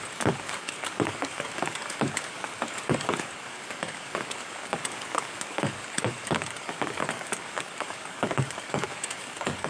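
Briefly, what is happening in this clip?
Irregular sharp taps and clicks, sometimes several close together, over a steady hiss.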